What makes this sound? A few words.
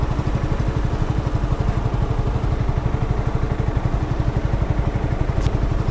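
motorcycle engine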